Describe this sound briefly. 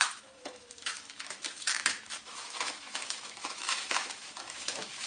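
Black plastic wrap being torn and peeled off a cardboard box by hand: dense, irregular crinkling and crackling, louder in stretches.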